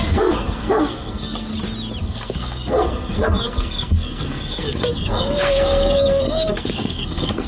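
A box of baby meat chicks peeping continuously, many high cheeps overlapping. Several lower clucks from adult hens break in, and one steady, drawn-out call lasts about a second and a half just past the middle.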